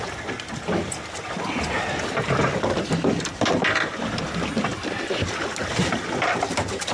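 Knocks and clatter of fishing gear and a landed fish being handled in a boat, over a steady wash of wind and water noise; the loudest knocks come about halfway through and again near the end.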